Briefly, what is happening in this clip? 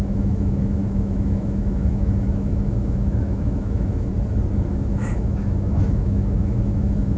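Steady low rumble of a container ship's engines and machinery heard aboard, with a constant hum underneath.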